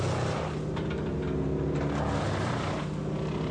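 Diesel engine of a grapple machine running hard while its hydraulic grapple grabs and lifts brush, the engine note shifting with the load. A few short cracks of branches.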